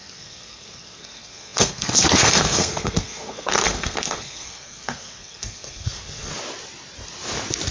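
Plastic water bottle crackling as it is gripped and handled, in two loud bursts after a quiet start, then a few lighter clicks.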